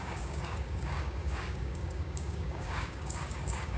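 A cloth rubbing over a leather sofa in repeated wiping strokes, about two a second, over a steady low rumble.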